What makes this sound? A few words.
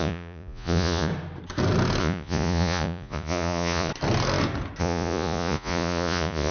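cordless drill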